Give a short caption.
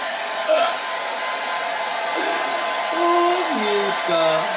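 An electric hair dryer blowing steadily, with a constant whine in the noise.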